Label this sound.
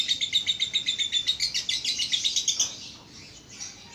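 lovebird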